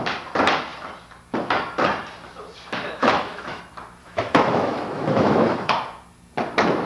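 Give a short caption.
Skateboard riding a wooden mini ramp: wheels rolling over the plywood, broken by a rapid series of sharp clacks and slams as the trucks hit the coping and the board lands back into the transition, on an old camcorder recording.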